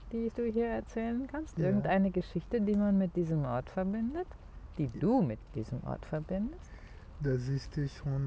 Kurpark Bad Hamm, Hamm, Germany - A romantic place...
Marcos takes us to his favourite place in Hamm… we are in the “Kurpark” of the spa “Bad Hamm”, sitting at a bench at the end of the pond, listening to the sounds around us… the people here, says Marcos are walking quietly and more slowly than elsewhere as if they were at a sacred place… and he adds a story, that once he has listened here at this place to familiar sounds from home…
Marcos führt uns an seinen liebsten Ort in der Stadt… im Kurpark von “Bad Hamm”, am Ende des Teiches… und er erzählt uns, dass er einmal hier ungewöhlichen und bekannten Klängen zugehört hat….